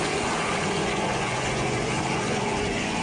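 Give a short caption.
Robinson R44 helicopter flying past low, its rotor and piston engine making a steady hum over a wide rush of noise.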